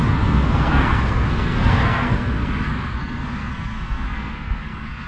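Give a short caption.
A vehicle passing by.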